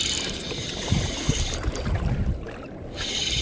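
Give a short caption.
Wind buffeting the microphone and water slapping against the hull of a bass boat, with scattered clicks and knocks from handling a spinning rod and reel.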